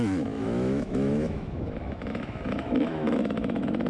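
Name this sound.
dirt bike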